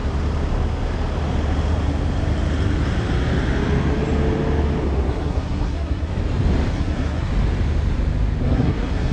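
Wind buffeting the microphone over steady city traffic noise, with tyres on wet road.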